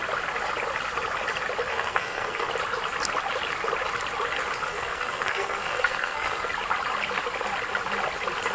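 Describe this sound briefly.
A stream running steadily, a continuous trickling rush of flowing water.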